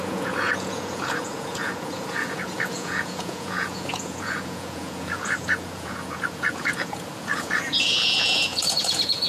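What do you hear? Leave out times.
White domestic ducks quacking quietly in short, scattered calls.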